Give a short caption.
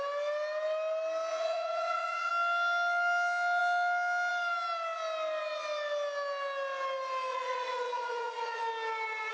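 Outdoor tornado warning siren with a rotating single horn, sounding one tone that climbs quickly, holds.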